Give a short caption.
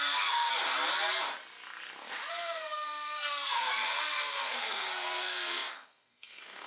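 Pneumatic cut-off tool slicing into the sheet steel of a rusted trunk lid: a high whine that sags in pitch as the disc is pushed into the metal and climbs again as it frees up. It stops and restarts several times.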